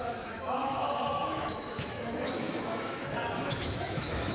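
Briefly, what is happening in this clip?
Live basketball game sound echoing in a gymnasium: the ball bouncing on the hardwood court, players calling out, and short high squeaks scattered through.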